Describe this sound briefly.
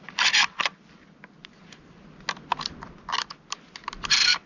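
Close handling noise from gear.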